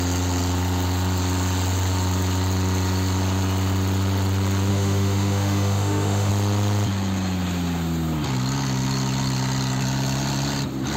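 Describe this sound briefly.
Tractor's diesel engine running steadily as it drives, its note creeping slowly higher.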